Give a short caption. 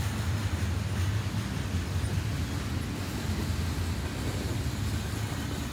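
Double-stack intermodal container cars of a CN freight train rolling past.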